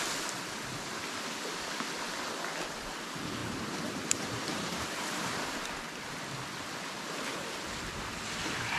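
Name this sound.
sea waves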